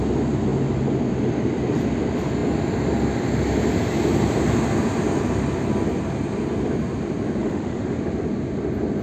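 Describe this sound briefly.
Newag Impuls 36WEh electric multiple unit pulling away.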